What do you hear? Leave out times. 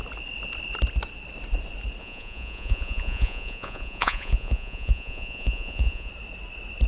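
A cricket's steady high trill held throughout, under irregular low knocks and bumps of handling close to the microphone.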